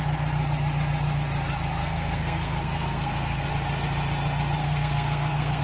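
GAZ-69's four-cylinder side-valve engine idling steadily while the jeep sits stalled in deep water up to its headlights, still running rather than drowned out. Its level eases slightly about a second in.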